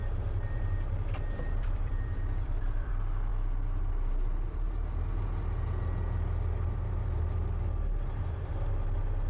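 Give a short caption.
Mack sander truck's diesel engine running steadily.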